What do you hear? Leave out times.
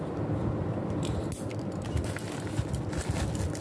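Black plastic bubble mailer crinkling and rustling as it is handled and slit open with a utility knife, with many small clicks.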